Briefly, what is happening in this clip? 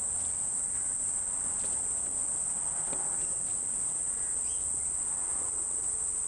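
Steady, high-pitched drone of insects such as crickets or cicadas, unbroken throughout.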